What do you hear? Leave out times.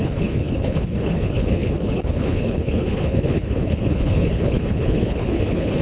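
Wind rushing over a helmet-mounted GoPro HD Hero's microphone as a bicycle moves along a road.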